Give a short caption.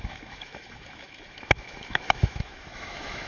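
Shallow surf sloshing and washing right around a camera held at the waterline.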